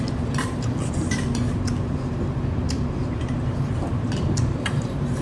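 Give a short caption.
Metal chopsticks clicking and scraping now and then against a ceramic bowl while eating, over a steady low hum.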